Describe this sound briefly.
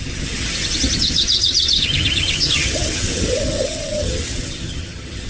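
Small songbirds singing.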